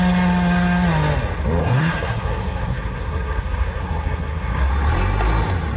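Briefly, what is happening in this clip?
Two-stroke chainsaw at full throttle cutting into a large tree trunk.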